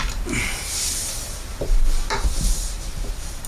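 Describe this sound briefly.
Irregular small clicks and rustling from hands working on a plasma TV's circuit boards, connectors and ribbon cables.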